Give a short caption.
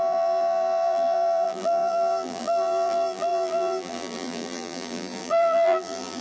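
Diesel locomotive's multi-tone air horn sounding a chord.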